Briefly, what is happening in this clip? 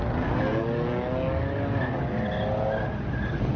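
Cars doing donuts on pavement: engines revving hard and tyres squealing in long, wavering screeches.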